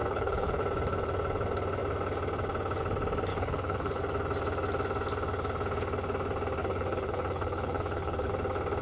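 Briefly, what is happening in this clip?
Front-loader farm tractor's engine running steadily at an even speed.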